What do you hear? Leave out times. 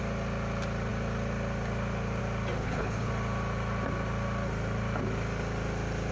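Small gasoline engine of a log splitter running steadily at a constant speed.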